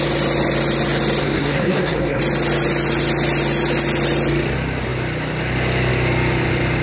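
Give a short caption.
Pressure washer engine running steadily under the hiss of water spray from a rotary flat surface cleaner working a rubber wet pour surface.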